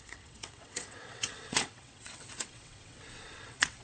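Scattered light clicks and taps of small plastic game pieces being handled: the maneuver dial's black plastic connector pegs being taken out of their bag and fingered. A sharper click comes near the end.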